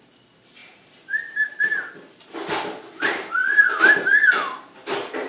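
Male eclectus parrot whistling and chattering: three short whistled notes about a second in, then rougher chatter and a run of arched whistles that rise and fall, around three and a half seconds in.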